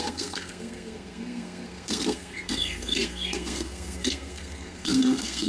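A long slotted metal spoon stirring sugar and water in a metal pot, scraping and knocking against the pot about once a second, with the liquid sloshing; the sugar is being dissolved into syrup.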